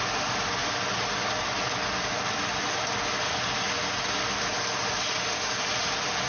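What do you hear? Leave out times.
Meat frying in hot oil in a nonstick wok: a steady sizzle with scattered crackles.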